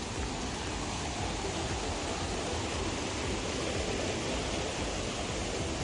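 Rushing water, a loud steady rush with no breaks.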